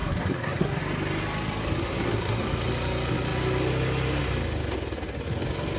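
Bajaj CT 100 motorcycle's single-cylinder four-stroke engine running steadily while riding at low speed, with wind rushing over the microphone.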